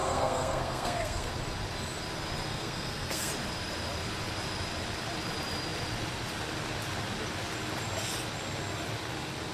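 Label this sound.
background noise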